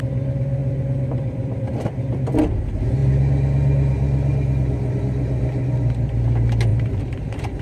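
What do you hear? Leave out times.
A 1965 Pontiac LeMans engine running steadily, heard from inside the car.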